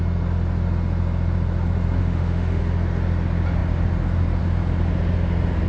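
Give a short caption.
Beiben 8x8 crane truck's diesel engine running steadily, driving the hydraulics of its truck-mounted crane.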